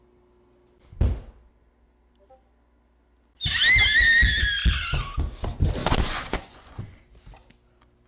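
A single loud thump about a second in. From about three and a half seconds in, a loud, high-pitched cry slides down in pitch over about three seconds, over a clatter of knocks and scuffles on a wooden floor, then fades.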